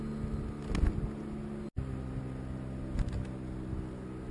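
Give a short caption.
A steady low hum made of several held tones, with a few light taps over it.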